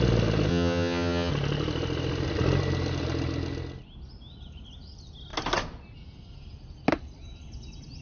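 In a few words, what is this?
tractor engine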